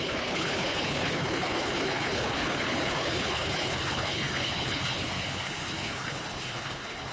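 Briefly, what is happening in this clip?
Passenger train coaches rolling past close by.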